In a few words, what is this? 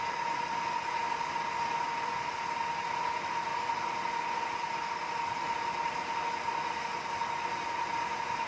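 lathe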